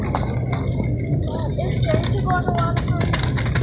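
Steady low hum of outdoor background noise with faint distant voices now and then.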